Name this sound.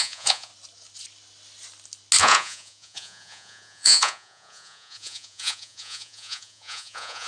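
hand tools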